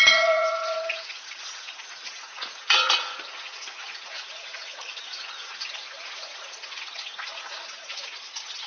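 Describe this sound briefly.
Hands kneading wet bread dough in an enamel bowl: a continuous wet squelching and crackling.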